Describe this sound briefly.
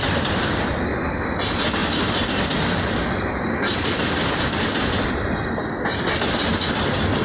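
Freight cars rolling past on the rails.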